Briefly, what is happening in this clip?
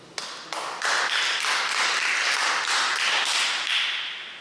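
A small audience applauding.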